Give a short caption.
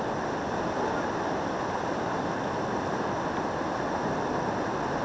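Steady rush of whitewater pouring over a river ledge, churning without a break.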